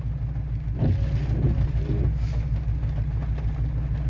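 Steady low drone of an idling engine, heard from inside a vehicle cab, with a single sharp click about a second in.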